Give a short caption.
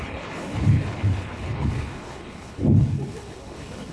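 Several dull low thumps and knocks on a stage floor.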